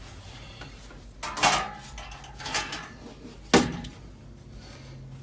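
Sheet-metal breaker panel cover clanking and rattling as it is lifted off: three knocks about a second apart, the last the sharpest.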